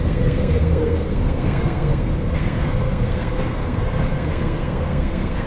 Rue du Bac, Paris, France - (381) Metro ride from Rue du Bac station
Metro ride from Rue du Bac to Concorde station.
recorded with Soundman OKM + Sony D100
sound posted by Katarzyna Trzeciak
France métropolitaine, France, 27 September 2018